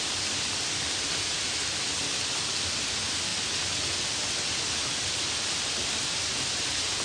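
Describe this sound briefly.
Steady rain falling: a continuous, even hiss.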